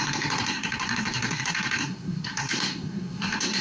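Rapid run of small plastic clicks, about a dozen a second for two seconds, then a few single clicks: a PC's keyboard and mouse being worked through BIOS menus.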